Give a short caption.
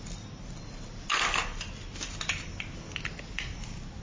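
Plastic toy cut-apart fruit with hook-and-loop-joined halves being handled and sliced with a plastic toy knife: sharp clacks and brief rasps as the halves are pressed together and pulled apart. A couple come early.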